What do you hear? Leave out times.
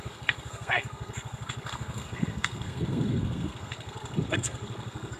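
A flock of sheep bleating as it passes close by.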